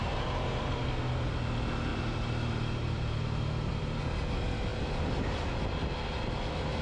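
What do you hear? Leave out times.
Suzuki V-Strom 650 XT's V-twin engine running steadily under way.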